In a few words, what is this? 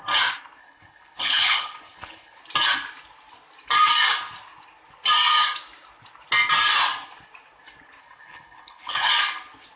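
spatula and wok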